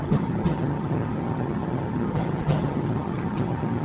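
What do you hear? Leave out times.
KiHa E130 series diesel railcar moving slowly in a shunting move, its engine humming steadily.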